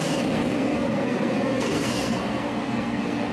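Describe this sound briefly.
MRT300 diesel railcar running under power.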